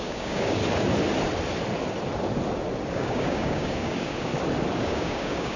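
Surf washing onto a sandy beach, with wind buffeting the microphone; the noise swells about half a second in and again near the end.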